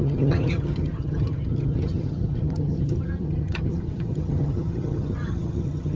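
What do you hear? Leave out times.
Vande Bharat Express electric multiple unit running at speed, heard inside the passenger coach: a steady low rumble, with indistinct passenger voices in the background.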